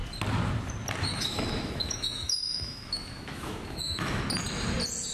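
Basketball being dribbled on a hardwood gym floor, with repeated bounces and many short high sneaker squeaks as players cut and shuffle, in the echo of a gymnasium.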